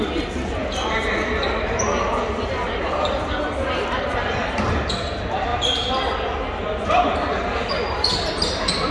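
Basketball game in a gymnasium: a basketball bouncing on the hardwood floor as it is dribbled, brief high sneaker squeaks, and spectators' voices, all echoing in the large hall.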